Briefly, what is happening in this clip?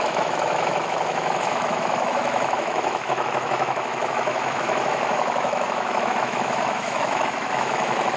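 Pezzolato PTH 40.70 drum wood chipper, driven off the tractor's PTO, running under load as it chips wooden slabs and boards, with the tractor engine pulling steadily underneath. A loud, continuous din with no pauses.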